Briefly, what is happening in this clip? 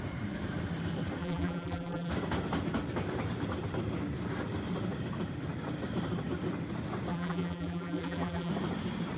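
Freight train of container and flat wagons rolling past close by: a steady rumble of steel wheels on the rails with clickety-clack over the rail joints.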